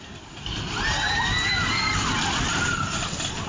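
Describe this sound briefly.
Old wooden scenic-railway roller coaster train rumbling along its track.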